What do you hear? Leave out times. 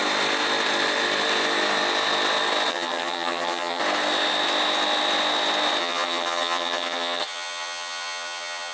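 Two portable air compressors running together, inflating the tires through a four-tire inflator manifold: a steady motor sound with a fast pulsing rhythm and a steady high whistle.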